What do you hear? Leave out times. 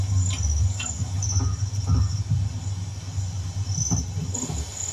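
Insects trilling in rapid, pulsing high notes throughout, over a steady low rumble, with a few soft clicks.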